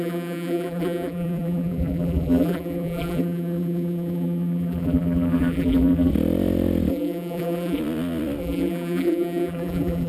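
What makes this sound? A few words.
dirt bike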